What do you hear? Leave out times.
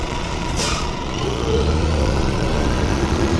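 Interior sound of a 1996 RTS Nova transit bus: the engine idles.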